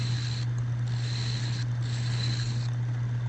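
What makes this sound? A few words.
metal lathe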